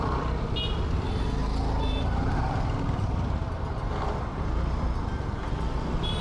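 Riding a motor scooter through busy street traffic: a steady low rumble of the engine and road noise, with a few short high-pitched beeps scattered through, the last ones near the end.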